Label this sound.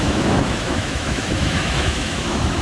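ocean waves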